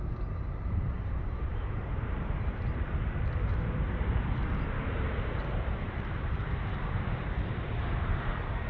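Airbus A321neo airliner's jet engines running, a steady, even noise with a heavy low rumble that swells a little towards the middle.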